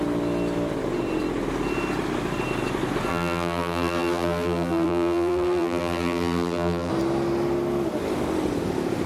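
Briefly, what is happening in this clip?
A motor vehicle's engine running loudly and steadily, its pitch rising and falling several times as it speeds up and slows down.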